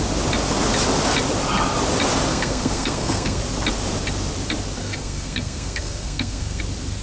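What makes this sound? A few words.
clock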